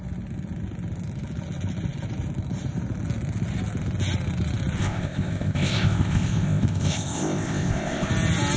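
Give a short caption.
Yamaha Banshee two-stroke twin-cylinder quads running on sand.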